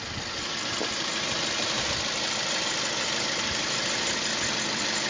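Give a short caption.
Toyota Corolla Verso's four-cylinder VVT-i petrol engine idling steadily, heard close up over the open engine bay.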